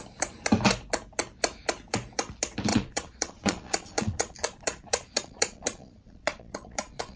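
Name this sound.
kissing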